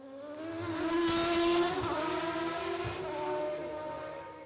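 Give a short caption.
An engine-like hum with a rushing whoosh.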